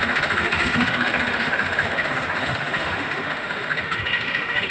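TAFE 7250 DI tractor's diesel engine idling steadily, with a rapid, even beat.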